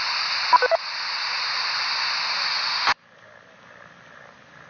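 Radio receiver static: a steady hiss with a few brief blips of tone a little under a second in. At about three seconds it stops with a click, and a much fainter hiss is left.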